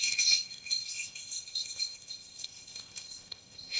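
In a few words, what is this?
dog tags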